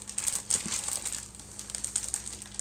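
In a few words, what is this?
plastic bag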